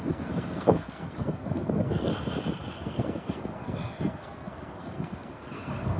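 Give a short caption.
Wind buffeting a phone's microphone outdoors.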